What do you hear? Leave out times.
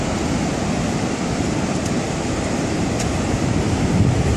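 Steady rush of ocean surf breaking on a sandy beach, with wind gusting on the microphone.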